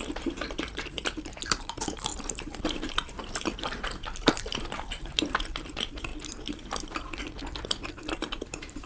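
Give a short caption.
Close-miked eating of chocolate cake and chocolate ice cream desserts, sped up to double speed: chewing and mouth sounds in a dense run of quick clicks.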